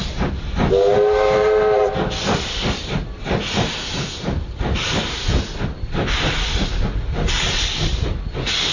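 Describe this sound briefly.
Small steam locomotive moving slowly, its exhaust beating steadily over a constant hiss of steam from the open cylinder drain cocks.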